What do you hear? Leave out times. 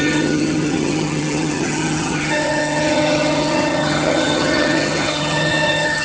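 Biesse Skill 1536 CNC router's spindle running at speed with a steady whine while the machine cuts a wooden part, higher tones coming and going.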